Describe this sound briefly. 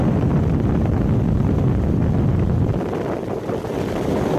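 Motorboat under way, with wind buffeting the microphone.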